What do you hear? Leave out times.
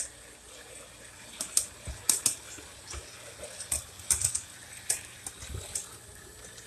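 O-gauge model train rolling along 027 tubular track, its wheels clicking irregularly over the rail joints, over a faint steady hiss.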